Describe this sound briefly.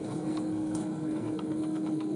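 Jet airliner cabin noise while taxiing: the engines and cabin air give a steady hum with one constant low drone.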